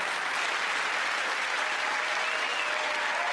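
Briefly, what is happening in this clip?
Studio audience applauding.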